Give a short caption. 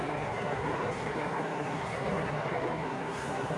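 Tractor-trailer truck running at low speed, engine and road noise heard from inside the cab, with a few light clicks.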